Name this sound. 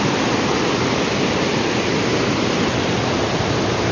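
waterfall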